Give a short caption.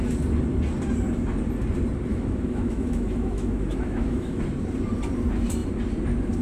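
Steady low rumble of a passenger train running over the tracks, heard from inside the carriage, with occasional faint clicks.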